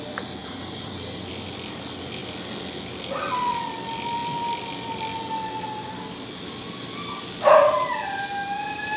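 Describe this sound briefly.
A dog whining in long, drawn-out tones.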